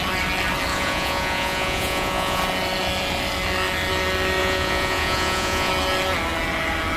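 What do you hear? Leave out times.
Small electric RC race boat's motor whining as it runs across the water, the pitch shifting with the throttle.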